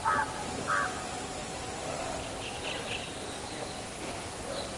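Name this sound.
bird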